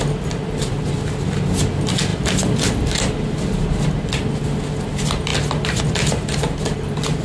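A deck of tarot cards shuffled by hand: a run of soft, irregular card flicks and slaps that stops shortly before the end.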